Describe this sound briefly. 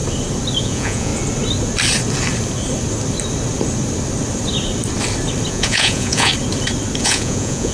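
Insects droning steadily at a high pitch.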